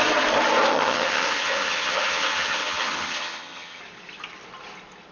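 Tankless commercial toilet flushing: a loud rush of water that starts suddenly, holds for about three and a half seconds, then dies away to a faint trickle as the bowl settles.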